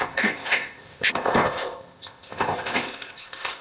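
Metal bar clamps being handled on a wooden bench: a few short groups of faint clicks and clatters from the clamps' bars, jaws and handles.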